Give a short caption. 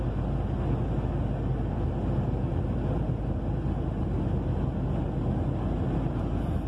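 Truck running at cruising speed, heard from inside the cab on a wet highway: a steady low engine drone under the hiss of the tyres and road.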